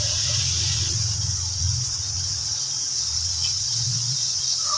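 Margarine melting and sizzling in a hot non-stick wok: a steady high hiss, with a low steady hum underneath.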